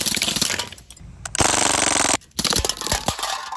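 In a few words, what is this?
BB gun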